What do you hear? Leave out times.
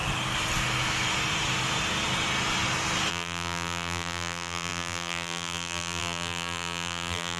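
Handheld electric heat gun blowing steadily, a constant fan hum, while it heats window tint film on a car windshield before the film is fitted.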